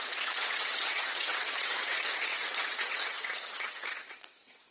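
An audience of students clapping, a steady patter of many hands that dies away about four seconds in.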